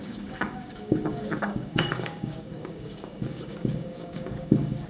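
Marker pen writing on a whiteboard: faint, irregular scratches and taps of the tip on the board.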